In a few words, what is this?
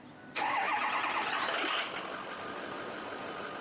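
diesel engine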